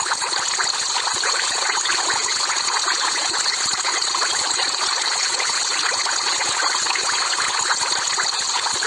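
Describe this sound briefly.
Aquarium water bubbling and trickling steadily, with a fine crackle of bursting bubbles.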